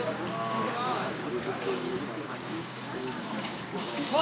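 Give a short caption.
Indistinct voices of people calling out at a distance, with no clear words, over a low steady hum.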